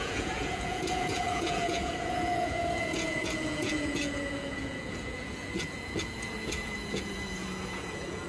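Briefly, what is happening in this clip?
Two coupled Class 377 Electrostar electric multiple units arriving and running past at close range. Wheels click over rail joints in quick groups, with a steady high whine and a motor whine falling slowly in pitch as the train slows.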